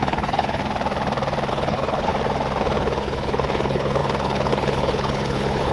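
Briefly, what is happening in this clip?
Airbus AS350B3 Ecureuil helicopter, with its single Turbomeca Arriel 2B turboshaft, lifting off and climbing away carrying a bambi bucket on a long line.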